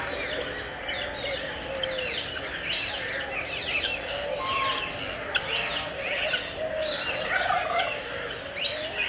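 Many small birds chirping and twittering in a dense, near-continuous stream of short, quick, high calls.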